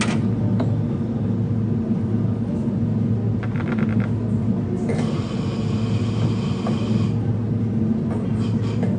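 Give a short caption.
Cafe work sounds: a steady machine hum under scattered clicks and knocks of cups, utensils and cupboard doors.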